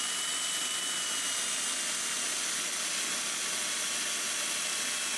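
Cordless drill running steadily at speed, a small bit boring a pilot hole through a steel guide bushing into a John Deere crankshaft flange under hard hand pressure. The motor's whine comes up at once as the trigger is pulled, then drifts slowly lower in pitch.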